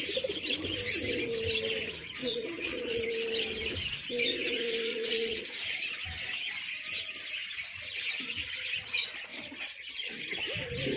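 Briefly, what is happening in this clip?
Fancy pigeons cooing.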